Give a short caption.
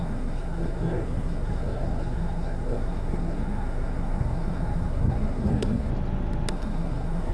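Steady low hum of idling vehicles.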